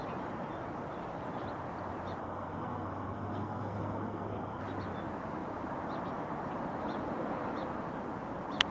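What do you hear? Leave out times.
Distant BNSF diesel locomotive approaching, a low steady hum under an even outdoor rumble, with faint bird chirps coming and going.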